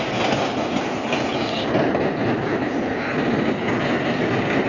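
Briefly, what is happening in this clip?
A train passing close by: steady rumble and clatter of wheels on the rails.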